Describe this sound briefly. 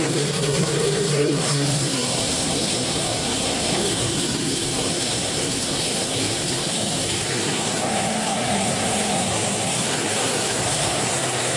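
Federal Signal Thunderbolt 1003 outdoor warning siren running with a steady mechanical hum.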